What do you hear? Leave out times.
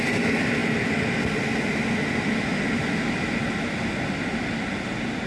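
Departing passenger train, coaches hauled by an EU07 electric locomotive, rolling away over the rails: a steady rumble of wheels that fades gradually as the train draws off.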